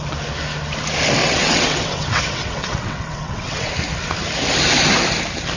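Small sea waves washing onto a sand and shingle beach, surging twice about three seconds apart, over a steady low rumble.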